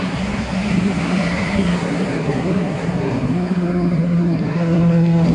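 Street traffic: a motor vehicle engine running close by, a steady low hum over road noise.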